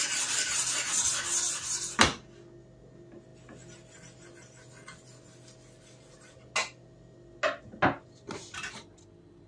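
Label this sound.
knife sharpener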